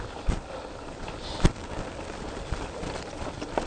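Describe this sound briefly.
Mountain bike rolling over a rough trail: a steady rumble of tyres on stony ground, broken by frequent sharp knocks and rattles from the bike over bumps.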